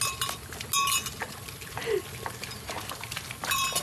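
Herd of cattle walking along a wet dirt road: scattered light clinks and knocks, two of them ringing briefly, and a short falling call about two seconds in.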